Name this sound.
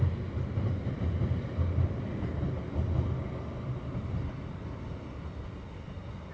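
train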